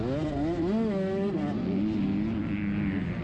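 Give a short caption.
Motocross dirt bike engine revving up and down repeatedly as the rider works the throttle and gears around the track, over a steady rush of wind noise on the helmet-mounted microphone.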